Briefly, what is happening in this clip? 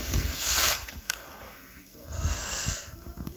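Rustling and handling noise from a phone held close: sharp crackles of clothing and dry reeds, with heavy breathing and sniffing.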